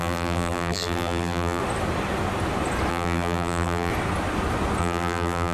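Steady street traffic noise, with a single sharp click about a second in.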